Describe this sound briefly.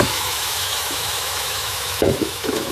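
Chicken pieces sizzling as they go into the hot Instant Pot, the frying hiss slowly easing off.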